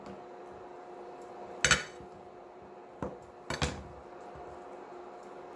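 Kitchen utensils knocking and clinking against dishes or a pan three times, the first about one and a half seconds in and loudest, the other two close together a little later, over a steady faint hum.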